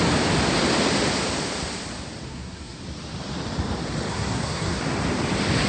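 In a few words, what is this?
ocean waves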